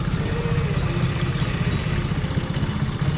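Small outboard motor pushing an inflatable dinghy, running steadily with an even low pulsing.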